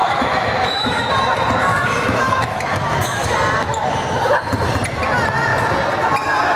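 Basketball bouncing on a gym court floor during a game, with scattered sharp impacts, under players and spectators calling out in a large gym.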